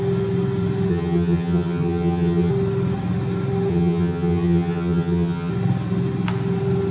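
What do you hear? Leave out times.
Steady mechanical hum: one held tone over a low drone.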